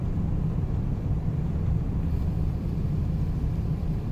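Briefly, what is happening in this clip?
Cabin noise inside an Airbus A350 on final approach with the landing gear down: a steady low rumble of the engines and the airflow.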